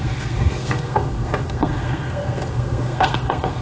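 Armature wire being bent and handled by hand: scattered light metallic clicks and ticks, with a quick run of them about three seconds in.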